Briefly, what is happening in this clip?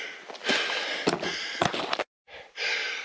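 A hiker breathing hard on a steep climb: three long, heavy breaths, with footsteps crunching on loose scree between them.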